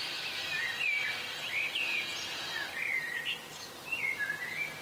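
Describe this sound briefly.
Small birds chirping and twittering in repeated bursts over faint background noise.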